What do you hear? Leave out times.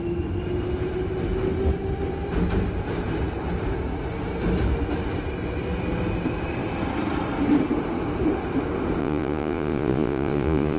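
Hankyu 8000 series electric train heard from inside the car while accelerating: the inverter-driven traction motors give a tone that rises steadily in pitch, over wheel and track rumble that grows louder throughout.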